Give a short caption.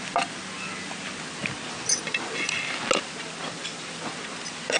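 A serving spoon scooping cooked rice and spreading it in a clay pot, making scattered sharp clicks and knocks against the pot. Under it runs a faint steady hum.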